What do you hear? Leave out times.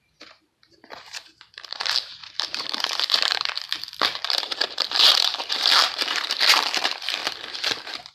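A trading card pack's shiny wrapper being torn open and crinkled by hand: a few faint clicks.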